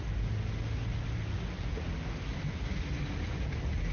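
Steady car-interior noise while driving through heavy rain: low engine and road rumble with a hiss of tyres and rain on the wet road.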